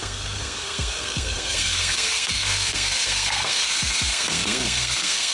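Chicken deep-frying in hot oil: a steady sizzle that grows much louder about two seconds in.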